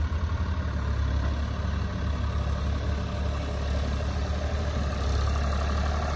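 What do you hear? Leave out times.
Diesel tractor engines running steadily: the John Deere tractor working its front loader and the Ford 3600 turbo standing by with its trolley.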